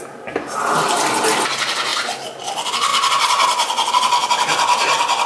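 Teeth being brushed with a toothbrush: scrubbing that starts about half a second in and settles into a fast, even back-and-forth rhythm in the second half.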